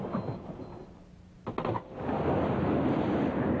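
A loud, steady rush of wind and water on a sailing yacht's deck in a squall. It comes in suddenly about two seconds in, after a brief quiet dip.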